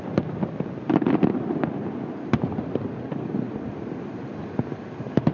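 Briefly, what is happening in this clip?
Fireworks display: irregular booms and pops of aerial shells bursting.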